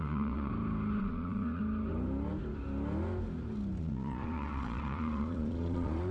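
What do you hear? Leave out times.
LS V8-swapped Mazda Miata NB drifting, heard from inside the cabin: the V8's revs rise and fall over and over, with three long bursts of tyre squeal.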